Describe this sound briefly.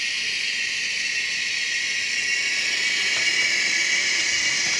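A sound decoder in a Bemo model RhB electric locomotive playing locomotive sounds through its small speaker while the model trains run. It gives a hiss that fades.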